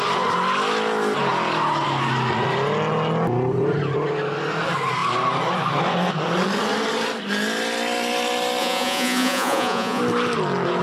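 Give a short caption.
Nissan S13 Silvia drift car's engine revving hard and falling back over and over as it drifts, its pitch climbing and dropping repeatedly, with the tyres screeching and skidding under it.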